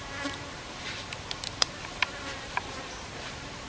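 An insect buzzing faintly close by over quiet outdoor background, with three small sharp clicks in the middle from hands tying string onto a bamboo stick.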